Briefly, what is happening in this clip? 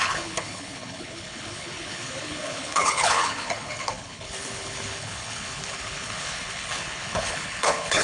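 Stir-frying noodles and vegetables in a metal wok: a steady sizzle with a spatula scraping and knocking against the wok in irregular sharp clacks.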